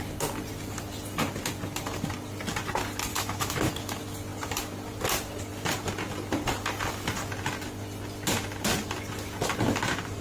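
Polypropylene walls of a Naturehike folding storage box being lifted and snapped into place: irregular plastic clicks and knocks.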